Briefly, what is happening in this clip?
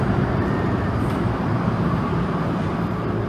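MTR M-Train electric multiple unit running through the station without stopping, its rumble slowly fading as the last cars leave the platform.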